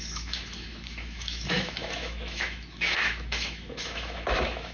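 A few brief clatters of dishes and food being handled while eating, spaced about a second and a half apart, over a low steady hum.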